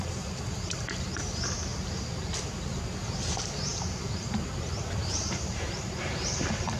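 Forest ambience: a steady low rumble with a series of short, high chirps that slide downward, coming about once a second. Two sharp clicks stand out about a second in.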